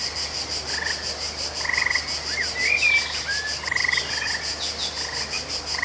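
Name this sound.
frog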